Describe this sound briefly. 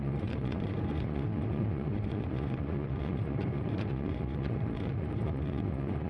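Cabin sound of an Embraer 195's GE CF34-10E turbofan engines running at low taxi thrust as the jet rolls onto the runway: a steady rumble and rush with a thin engine whine.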